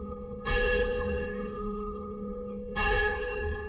hupperdange, church, bells
The church bells of Hupperdange. First the 12:00 o'clock hour bell.
Recorded on a windy summer day in the church garden. At the end a car passing by on the nearby road.
Hupperdange, Kirche, Glocken
Die Kirchenglocken von Hupperdange. Zunächst die 12-Uhr-Glocke. Aufgenommen an einem windigen Sommertag im Kirchengarten. Am Ende fährt ein Auto auf der nahen Straße vorbei.
Hupperdange, église, cloches
Les cloches de l’église d’Hupperdange. Tout d’abord le carillon de 12h00. Enregistré pendant un jour d’été venteux dans le jardin de l’église. A la fin, une voiture qui passe sur une route proche.